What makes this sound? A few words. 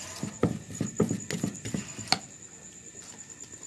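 paddle stirring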